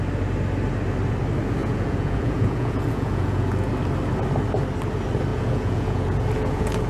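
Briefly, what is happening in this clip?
Toyota Tundra pickup's twin-turbo V6 running at low speed while crawling over rocks, a steady low hum, with a few short sharp knocks along the way.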